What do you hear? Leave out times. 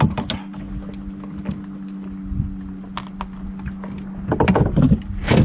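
Light metallic clicks and rattles of a lure's hooks and the landing net as a barramundi is unhooked.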